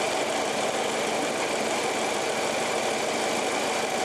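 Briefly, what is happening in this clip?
Ford Model T four-cylinder flathead engine running steadily with no load on it, warming up.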